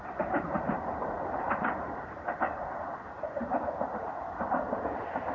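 Train wheels clicking over rail joints, in close pairs of clicks at irregular spacing over a steady rolling noise.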